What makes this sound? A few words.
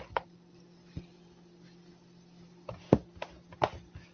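pepper shaker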